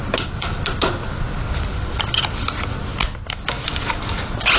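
Irregular clicks and knocks of spade bits' hex shanks being pushed into the quick-release chucks of a Skil and a Milwaukee cordless impact driver, with gloved handling of the tools. A short rasping sound comes just before the end.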